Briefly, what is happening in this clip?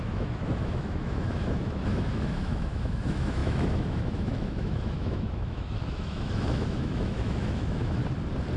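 Steady low rumble of wind on the microphone and road noise from a moving car.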